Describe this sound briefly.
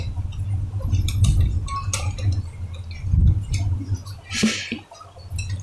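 Wire whisk beating batter in a glass bowl: faint, irregular clicks and clinks of the wires against the glass.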